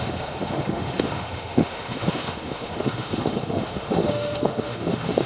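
A pair of oxen and a plough sloshing and splashing through a flooded, muddy paddy field, with irregular wet thuds of hooves in the mud. Wind buffets the microphone.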